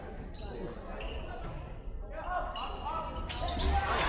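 Indoor volleyball rally in a gymnasium: the ball is struck sharply several times, with players and spectators calling out in the echoing hall, and the voices grow louder near the end.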